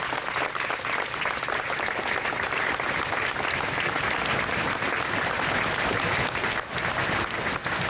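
A crowd applauding, many hands clapping at once, the applause starting suddenly and carrying on steadily.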